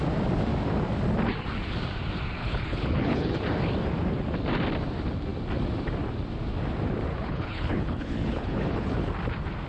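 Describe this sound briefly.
GasGas two-stroke dirt bike engine under way on a trail, revving up and easing off with the throttle, with wind on the microphone.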